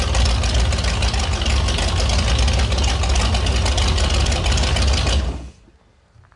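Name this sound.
boat engine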